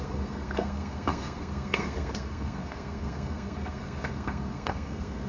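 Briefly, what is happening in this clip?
Wooden spatula stirring mutton pieces in bubbling broth in a non-stick wok, with scattered short knocks and scrapes against the pan over a steady low hum.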